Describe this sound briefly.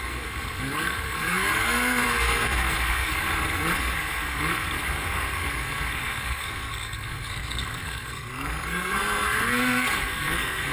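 Snowmobile engines running along a trail, the pitch rising and falling several times as the sleds speed up and ease off.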